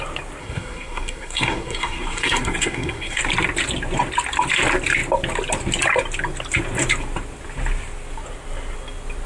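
Water sloshing and splashing irregularly in a bowl as a hand swishes and rubs yardlong beans, rinsing them clean; the splashing dies down over the last couple of seconds.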